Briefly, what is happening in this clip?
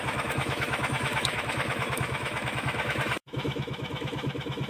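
Engine of a small outrigger boat (bangka) running steadily with a fast, even pulse.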